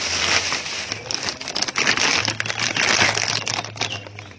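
Plastic crinkling and rustling as it is handled, in dense irregular crackles that die down about four seconds in.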